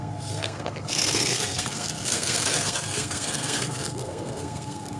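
Crinkling and rustling of a thin plastic bag being handled close to the microphone, starting about a second in, over a steady low hum.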